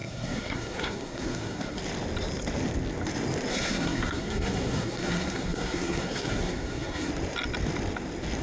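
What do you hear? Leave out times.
Inline skate wheels rolling over asphalt, a steady rolling noise with wind buffeting the microphone and a few light clicks.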